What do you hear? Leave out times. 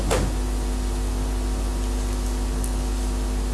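Steady low electrical hum.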